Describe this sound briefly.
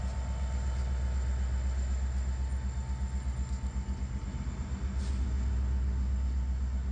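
Two EMD SD70ACe diesel-electric locomotives, pushing at the rear of a loaded coal train, pass slowly with their 16-cylinder two-stroke diesel engines making a steady low rumble and a faint whine above it.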